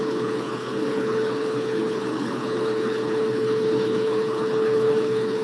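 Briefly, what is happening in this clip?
Air-raid siren holding one long steady tone over a faint hiss, warning of an air strike.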